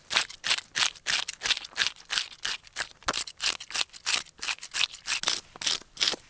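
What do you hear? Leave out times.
Toothed plastic fish scaler scraping the scales off a large fish.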